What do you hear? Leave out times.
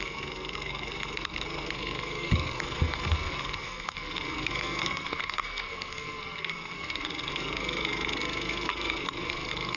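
Kart engine heard from an onboard camera, its pitch rising and falling again and again as the kart accelerates and slows through the corners. Over it lies a hiss of water spray off the wet track, with frequent sharp clicks.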